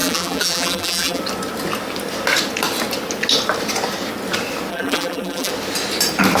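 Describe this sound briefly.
Metal spoons clinking and scraping against stainless-steel bowls as rice is scooped and served, in scattered, irregular clicks.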